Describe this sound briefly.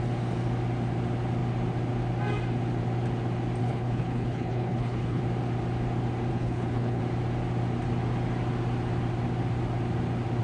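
Steady low hum that holds unchanged throughout.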